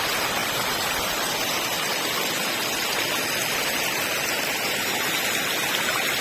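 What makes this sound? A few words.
stream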